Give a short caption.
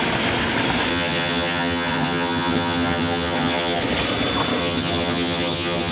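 Small muddy ditch of water running and rippling steadily, a constant rushing hiss.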